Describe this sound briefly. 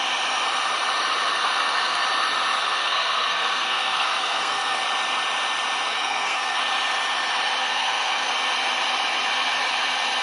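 Electric heat gun running steadily, its fan blowing a constant rush of hot air with a faint motor whine, as it heats ATV plastic to take out white stress marks.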